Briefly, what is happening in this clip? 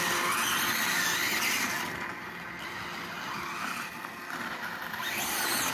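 Reely radio-controlled dirt bike's electric motor whining, rising and falling in pitch several times as it speeds up and slows down.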